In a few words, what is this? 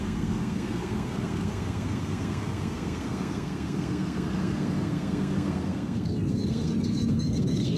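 boat engine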